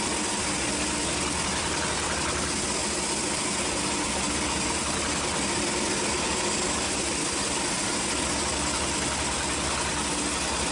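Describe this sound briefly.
Vertical band sawmill running and cutting through a log: a loud, steady machine drone with the blade's hiss.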